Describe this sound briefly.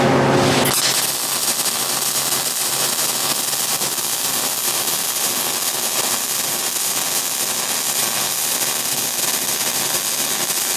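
MIG welding arc crackling steadily as two forward-and-back weave beads are run along an outside corner joint of 1/8-inch hot-rolled steel.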